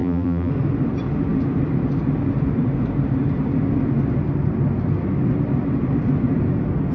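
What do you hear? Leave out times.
Steady cabin drone of a Boeing 737-900ER in cruise, heard inside the cabin at a window seat beside its CFM56-7B turbofan engine: a constant low hum with a hiss of airflow over it.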